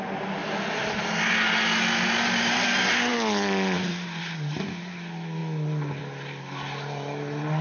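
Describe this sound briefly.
Audi RS3 TCR race car's turbocharged four-cylinder engine under hard acceleration, the engine note rising and falling as it shifts gears and lifts off for corners.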